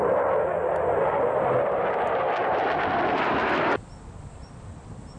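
Jet aircraft flying past, a loud steady roar that grows brighter and then cuts off suddenly about three and a half seconds in. After the cut there is a quiet outdoor background with faint, regular insect chirps.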